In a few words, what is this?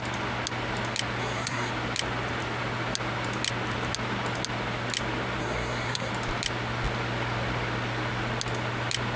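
computer mouse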